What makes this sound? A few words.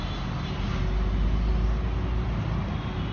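traffic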